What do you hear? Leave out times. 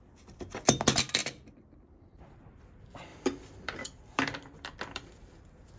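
Metal tools clicking and clinking against a bicycle crankset as the crank arm is removed from its square-taper bottom bracket axle with an adjustable wrench and a crank puller. Scattered sharp clicks.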